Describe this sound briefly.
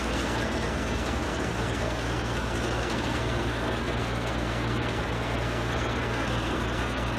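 Fireboat Three Forty Three's diesel engines running steadily close by as it manoeuvres to dock, a deep, even hum with a broad wash of noise over it.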